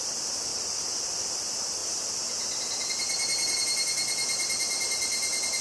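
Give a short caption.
Higurashi cicada (Tanna japonensis) calling.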